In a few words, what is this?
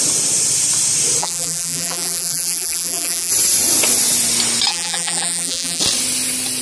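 hiss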